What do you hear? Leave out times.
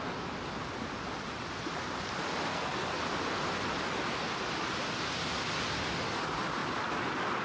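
Wind and distant ocean surf on an exposed sea cliff: a steady rushing noise that swells and eases slowly.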